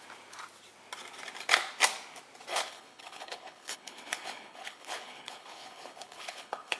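Metal clicks and clinks as a band-type piston ring compressor is worked over an aluminium piston and its rings, with a few sharper clicks about one and a half to two and a half seconds in.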